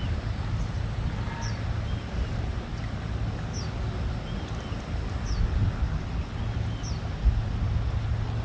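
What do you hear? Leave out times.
Riverside ambience: a steady low rumble.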